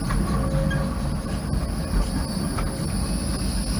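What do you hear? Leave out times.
City trams running on street track: a steady low rumble of steel wheels on the rails and the tram's running gear, with no clear squeal standing out.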